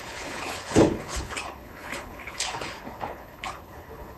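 Eating sounds close to the microphone from a person eating rice and beef stew by hand: a soft thump about a second in, then a string of short clicks and smacks.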